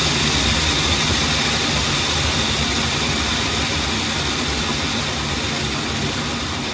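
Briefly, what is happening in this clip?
Piko H0 S499 'Laminátka' model electric locomotive running on a rolling-road test stand, its motor and wheels whirring steadily on the brass rollers.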